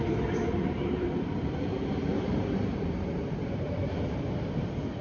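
SMRT C151 metro train (Kawasaki–Kinki Sharyo build) pulling away from the station, a steady loud hum of the train running on the rails that eases slightly as it draws off.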